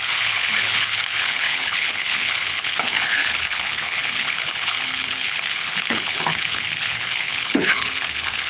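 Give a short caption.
Chopped kencur, shallots, garlic and chilli frying in hot oil in a wok, with a steady sizzle; a metal spatula stirs them, scraping and knocking against the pan a few times.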